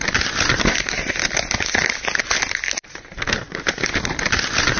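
Paper scroll being unrolled: dry crackling and crinkling of parchment-like paper, in two stretches with a brief sudden break about three seconds in.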